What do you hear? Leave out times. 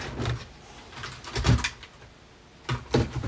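Hands rummaging through a shipping box of packaged items.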